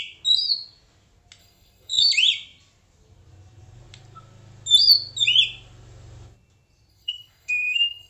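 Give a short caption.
White-rumped shama (murai batu) singing.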